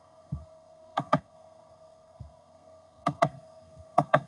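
Computer mouse clicking: three quick double-clicks, with a couple of softer knocks between them, over a faint steady electrical hum.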